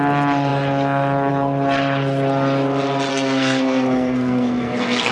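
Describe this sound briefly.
Extra 330 aerobatic planes' piston engines and propellers droning as two of them cross in flight, one engine's pitch falling slowly as it passes.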